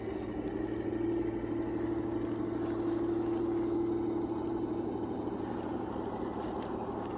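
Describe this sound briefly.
Heng Long 1/16 scale Tiger 1 RC tank crawling over logs: its drive running steadily through plastic gears and plastic tracks.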